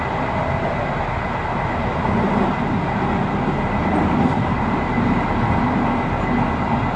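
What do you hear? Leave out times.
Train running steadily on the rails, heard from the driver's cab, with a constant high whine over the even track noise.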